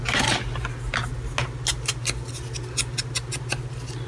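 Irregular light clicks, taps and short scratchy rubs of hands working craft supplies: an ink pad being dabbed around the edges of a layered fabric-scrap cluster.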